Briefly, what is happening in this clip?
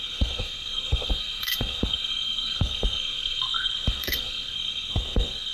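Night insect chorus: a steady high-pitched drone.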